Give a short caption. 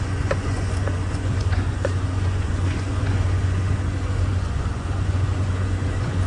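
Game-drive vehicle's engine running steadily at low revs: an even low hum with no revving, and a few faint ticks over it.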